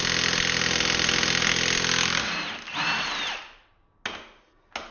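Milwaukee 2864-20 M18 Fuel 3/4-inch high-torque cordless impact wrench hammering steadily on a 3.0 Duramax head bolt for a couple of seconds. Then comes a brief whine that rises and falls as the bolt breaks loose and the gun spins free and winds down. Two short knocks follow near the end.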